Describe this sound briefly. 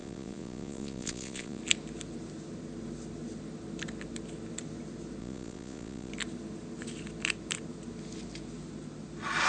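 Small scattered clicks and taps of glass nail polish bottles and their caps being handled and opened, over a steady low hum.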